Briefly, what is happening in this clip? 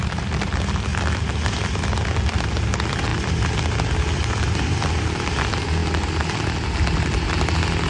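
Steady rain falling.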